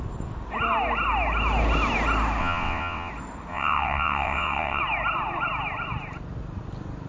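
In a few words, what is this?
siren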